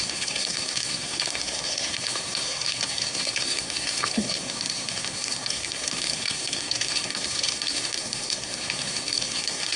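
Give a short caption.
Underwater ambience on a rocky reef picked up by a submerged camera: a steady, dense crackle of tiny clicks, with three brief low sounds spread through it.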